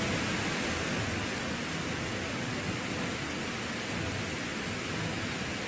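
Floodwater rushing over a low concrete weir: a steady, unbroken rush of white water from a tank overflowing in heavy rains.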